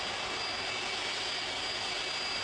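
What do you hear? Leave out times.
Boeing 747 jet airliner's engines at taxi power: a steady rushing noise with a high, even whine.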